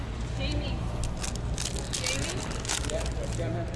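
Glossy trading cards being handled and shuffled by hand, with a run of short crackling snaps in the middle. Underneath are a steady low hum and faint background chatter.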